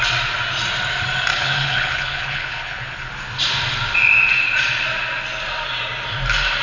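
Ice hockey play in an arena: sharp clacks of sticks and puck, spaced a second or more apart, over a low rumble, with one short, steady high tone a little past three and a half seconds in.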